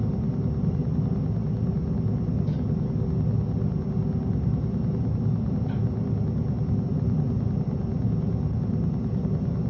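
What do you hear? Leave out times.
Steady low hum and rumble of room noise with a few faint steady whines above it, unchanging throughout.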